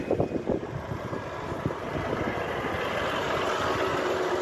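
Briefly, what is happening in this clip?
Heavy trucks, DAF and Scania tractor units, driving past one after another, their diesel engines swelling as each one nears and passes.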